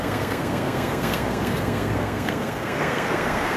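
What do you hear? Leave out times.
Ocean surf breaking and washing up a sandy beach, a steady rushing wash.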